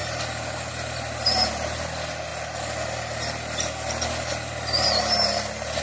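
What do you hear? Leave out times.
Force OX25 Orchard tractor's diesel engine running steadily under load as it pulls a tine cultivator through the soil.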